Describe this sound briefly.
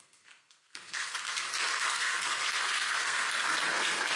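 Audience applauding.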